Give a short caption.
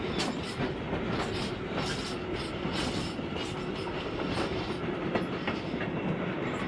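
A DB class 294 diesel-hydraulic shunting locomotive hauling a freight train.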